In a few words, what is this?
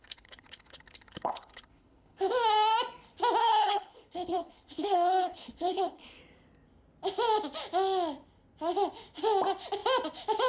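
baby laughter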